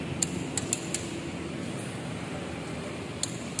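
Steady low background hum with a few faint light clicks.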